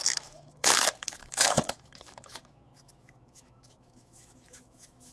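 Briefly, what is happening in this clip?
A trading-card pack wrapper being torn open and crinkled.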